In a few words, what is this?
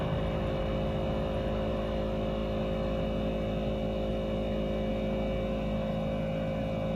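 machine hum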